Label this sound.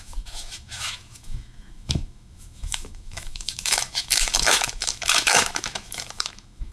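card pack wrapper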